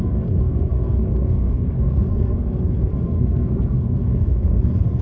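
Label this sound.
car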